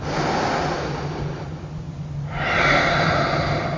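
A man breathing audibly during a held stretch: two long breaths, a softer one near the start and a louder one from about halfway through.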